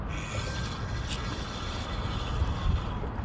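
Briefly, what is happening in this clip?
Spinning reel being cranked over low, steady water and wind rumble.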